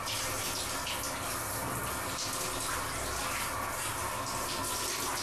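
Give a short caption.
Shower running: water spraying and splashing steadily.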